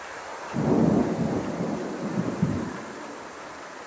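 A roll of thunder: a rumble builds about a second in and fades after about two seconds, with a couple of sharper cracks near its end, over a steady background hiss.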